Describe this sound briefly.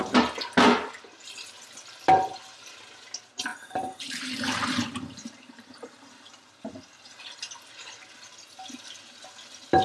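Kitchen tap running while a pan is rinsed out in the sink.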